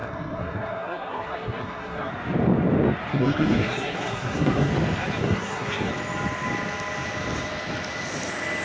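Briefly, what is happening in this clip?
Steady jet airliner cabin noise.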